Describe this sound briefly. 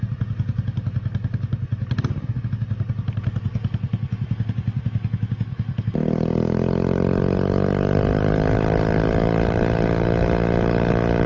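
Honda Beat scooter's stock single-cylinder four-stroke engine running through an aftermarket 888 MTR racing exhaust.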